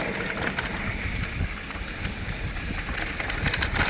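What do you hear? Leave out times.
Mountain bike riding fast down a dirt forest trail.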